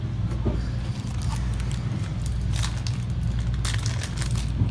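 Crinkling and tearing of a foil Yu-Gi-Oh booster pack wrapper being opened, with short rustles and clicks of cards being handled, busiest about two and a half to three and a half seconds in.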